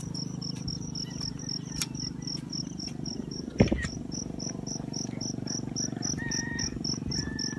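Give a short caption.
An insect, cricket-like, chirping in a steady, rapid, even pulse over a low steady rumble.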